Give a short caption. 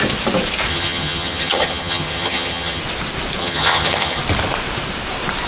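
Scattered light scratches and crunches on gravel.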